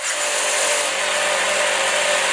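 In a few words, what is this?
belt sander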